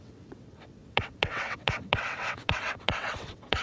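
Stylus writing on a tablet screen: the tip taps and scratches through short strokes as numbers are handwritten, starting about a second in.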